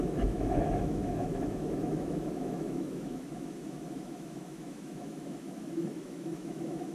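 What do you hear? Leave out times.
Wind blowing on the camera microphone.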